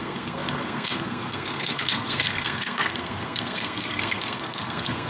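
Raw egg being cracked open by hand over a small ceramic bowl: a few faint clicks and crackles of the shell breaking and being pulled apart, the sharpest about a second in.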